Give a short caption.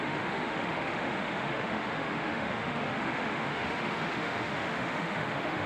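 Fast-flowing mountain river rushing over rocks, a steady, unbroken noise.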